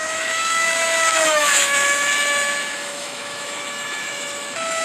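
Radio-controlled model plane's motor running in flight, a steady high hum whose pitch drops about one and a half seconds in as it passes, then steps up and gets louder near the end.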